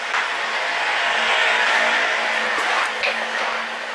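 A rushing noise that swells to its loudest around the middle and fades again, with two sharp clicks about three seconds apart.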